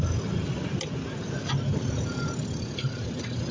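Steady low rumble of background road traffic, with a few light clicks and knocks as a plastic pet carrier's door is handled.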